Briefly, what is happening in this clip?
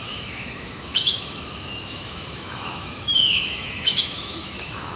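Birds chirping and calling.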